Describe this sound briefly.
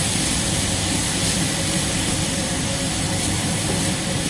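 Vegetables hissing steadily in a hot wok, steam-frying in a little water while being stirred with a silicone spatula.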